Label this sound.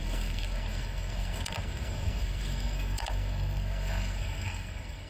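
mouse click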